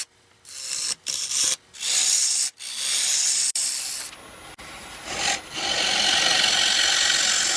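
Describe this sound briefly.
A turning tool cutting the face of a cherry blank spinning on a wood lathe.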